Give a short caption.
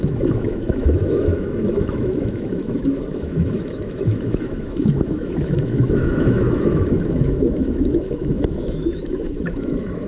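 Underwater ambient noise picked up by a submerged camera: a steady, muffled low rumble of moving water.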